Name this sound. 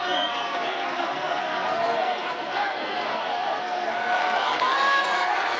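crowd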